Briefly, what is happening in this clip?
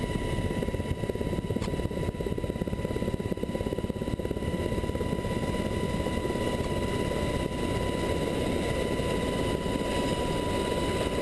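MH-60S Sea Hawk helicopter heard from inside its cabin: a steady rotor and engine rumble with a constant high-pitched whine over it.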